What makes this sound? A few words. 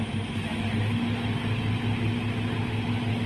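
excavator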